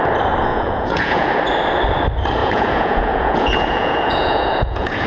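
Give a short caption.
Squash rally.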